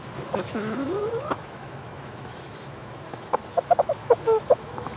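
Bantam chicken calls: one drawn-out call that swoops down in pitch and back up, then, a little after three and a half seconds in, a quick run of short clucks.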